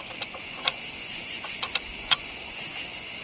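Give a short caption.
Small clicks of shells being handled and loaded into a broken-open 12-gauge over-under shotgun.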